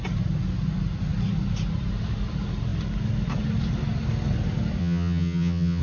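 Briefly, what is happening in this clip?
Steady low hum of an engine running, with a few faint clicks over it.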